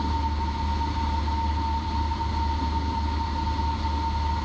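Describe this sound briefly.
Cessna 172P's four-cylinder Lycoming engine and propeller droning steadily in cruise, heard from inside the cabin, with a steady high tone running through it.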